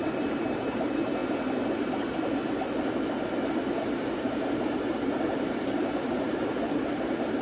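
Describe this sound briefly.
Steady rushing hum of aquarium aeration equipment, an air pump driving sponge filters, with a few faint steady whines above it.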